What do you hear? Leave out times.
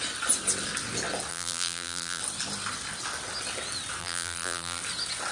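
Steady hiss of light rain, with hummingbirds buzzing and chittering in three short, louder high-pitched flurries.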